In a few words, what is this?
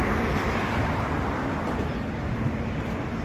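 road traffic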